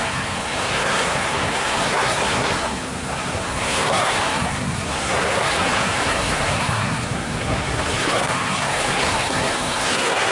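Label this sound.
waves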